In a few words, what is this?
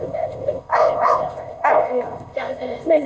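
dog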